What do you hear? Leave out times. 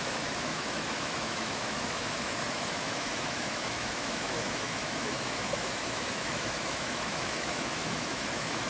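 Stream water rushing steadily over rocks and small rapids.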